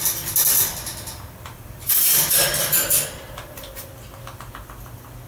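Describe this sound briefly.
A crow moving about on the wire top of a cage beside a whole apple.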